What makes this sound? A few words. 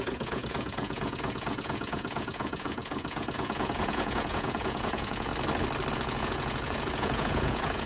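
model engine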